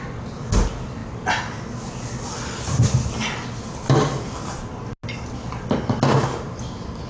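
Drink cans handled and set down on a tabletop: a few sharp knocks and clunks, the loudest about halfway through and another a couple of seconds later.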